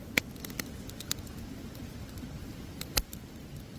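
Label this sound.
salmon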